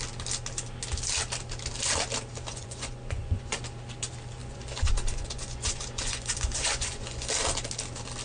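Trading cards and pack wrappers being handled on a table: scattered rustles, crinkles and light clicks, with one sharper knock about four and a half seconds in, the loudest sound.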